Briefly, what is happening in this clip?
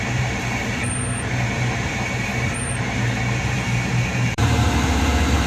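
Milling machine spindle running while end mills cut aluminum, in several short clips joined together.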